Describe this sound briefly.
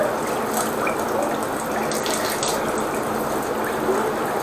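Water running steadily through a floor drain during drain-clearing work, a constant rushing with a few light clicks.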